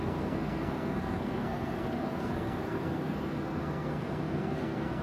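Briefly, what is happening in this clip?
Steady industrial machinery hum with several constant pitched tones, unchanging throughout.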